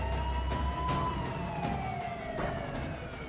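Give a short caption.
Vehicle siren wailing, its pitch sweeping slowly down, up and down again, over a low rumble.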